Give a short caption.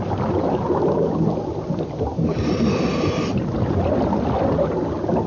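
Scuba diver breathing through an open-circuit regulator underwater.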